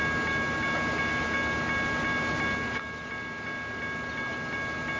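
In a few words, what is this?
crossing bell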